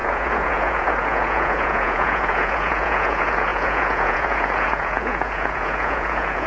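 Studio audience applauding: a steady wash of many hands clapping, easing off slightly near the end.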